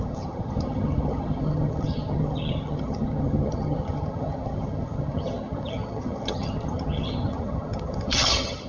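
An air rifle fires once about eight seconds in, a short sharp crack that is much louder than the rest. Before it there is only steady low background noise with faint, scattered high chirps.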